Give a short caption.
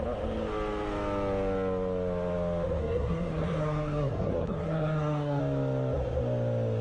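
BMW S1000RR inline-four superbike running a straight pipe (mid pipe fitted, no silencer), loud and deep. The revs rise briefly.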